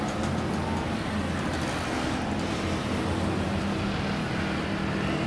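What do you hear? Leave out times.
Airbus A330-200 airliner taxiing, its twin jet engines running at low power: a steady rumble and whine.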